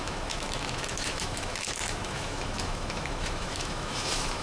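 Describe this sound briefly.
Plastic food packets being handled and torn open: scattered small clicks and brief crinkles.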